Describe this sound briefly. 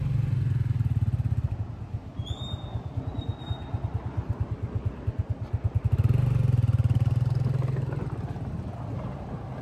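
Small engine of a motor tricycle chugging with a fast, even firing beat.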